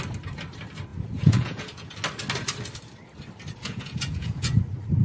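Aluminium ladder clicking and knocking as it is handled and stood up against a tree: a scatter of short, light metallic knocks.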